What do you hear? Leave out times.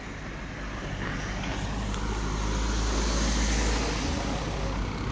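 Road traffic.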